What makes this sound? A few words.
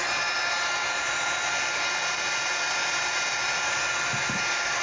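air blower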